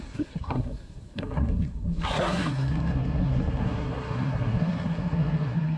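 A small outboard motor on a dinghy running steadily underway, a low even hum, with a brief rushing noise about two and a half seconds in. For the first second and a half, before the motor starts, there is splashing water.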